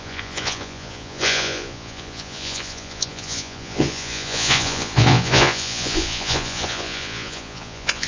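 Scattered close-up handling noises, short clicks and rustles, with one louder bump a little after four and a half seconds in.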